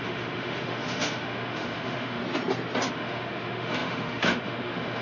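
Ground beef sizzling in an Instant Pot's stainless steel insert on the sauté setting, with scattered small pops over a steady low hum. A single sharp knock about four seconds in is the loudest sound.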